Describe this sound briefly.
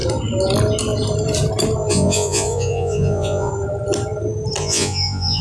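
Irregular sharp clicks and cracks of a knife cutting into snail shells.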